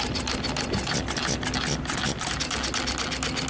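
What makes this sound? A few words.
machinery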